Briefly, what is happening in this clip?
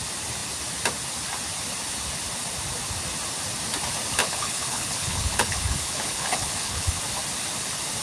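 A steady high hiss, with scattered faint clicks and soft taps as ripe mangoes are handled and eaten by hand.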